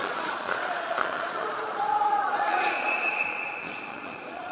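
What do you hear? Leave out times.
Ice hockey play on a rink: sharp knocks of sticks and puck on the ice and boards come at irregular intervals over steady arena noise, with short shouts from players or spectators now and then.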